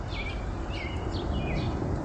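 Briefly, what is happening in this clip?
Small birds chirping in short, quick high notes throughout.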